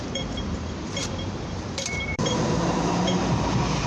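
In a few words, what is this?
street traffic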